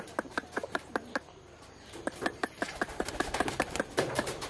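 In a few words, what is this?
pigeon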